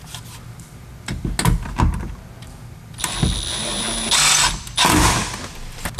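Cordless drill driving Phillips screws into a plastic interior trim panel. There are a few light clicks and knocks, then two short, loud runs of the drill motor about four and five seconds in, and it starts again at the very end.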